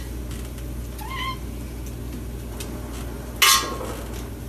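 Domestic cat meowing twice: a faint short meow a little over a second in, and a louder, sharp, brief one about three and a half seconds in.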